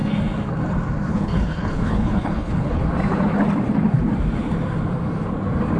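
Steady wind rumbling on the microphone over the open water, with a low boat hum underneath and no distinct events.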